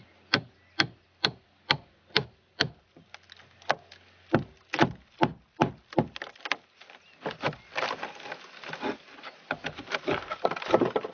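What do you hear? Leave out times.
Metal bar knocking and levering at the rotten wooden hull timbers of an old boat.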